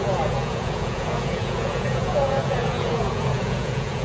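People talking over a steady low rumble of motors.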